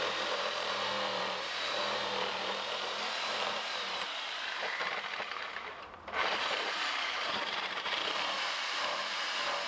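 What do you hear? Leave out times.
A corded electric power tool cutting into a wooden pallet slat to notch it, its motor pitch shifting as it bites into the wood.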